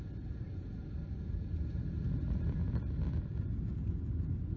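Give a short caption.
Boeing 777-200ER's Rolls-Royce Trent 800 engines spooling up to takeoff thrust, heard inside the cabin.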